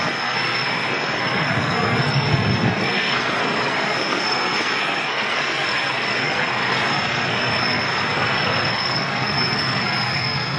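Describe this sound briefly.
Cessna 525 CitationJet's twin Williams FJ44 turbofans in a ground engine run.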